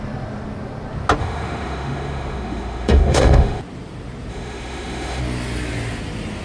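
A car's lid slammed shut: one sharp click about one and a half seconds in, then two heavy thumps a little past halfway, over a low steady hum of street traffic.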